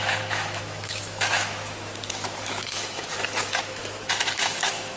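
Clear plastic snack container being set down and handled on a tile floor: a scattering of sharp plastic clicks, taps and crinkles, over a steady low hum.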